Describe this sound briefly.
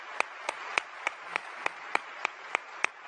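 Audience applauding.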